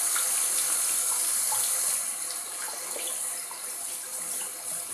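Hot water running from a bathroom tap into the sink while a shaving brush is rinsed under the stream, with small splashes as the lather is washed out. The running water gets quieter about two seconds in.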